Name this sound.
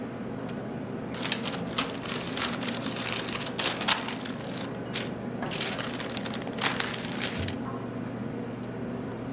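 crinkling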